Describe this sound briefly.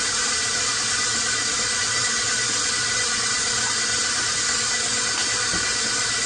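A steady hiss, with a few light clinks and knocks of kitchenware: a glass measuring cup and a small metal saucepan being handled.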